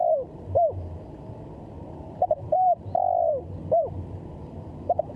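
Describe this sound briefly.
Spotted dove cooing in the stuttering 'gagap' style.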